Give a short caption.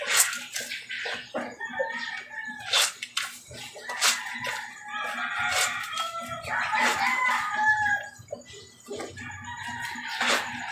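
Wet laundry being scrubbed by hand in a basin of soapy water: repeated sharp splashes and sloshes of cloth. Behind them, chickens cluck and a rooster crows again and again.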